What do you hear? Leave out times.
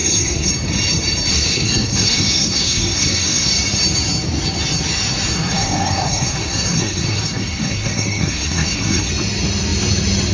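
Loaded coal hopper cars of a freight train rolling past, a steady rumble of steel wheels on rail, with thin high-pitched wheel squeal coming and going.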